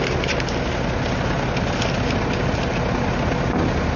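1998 Lincoln Mark VIII LSC's 4.6-litre DOHC V8 idling steadily through Magnaflow mufflers, with the resonator removed. Two short knocks come near the end.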